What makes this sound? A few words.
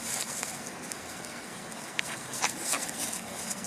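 dog footsteps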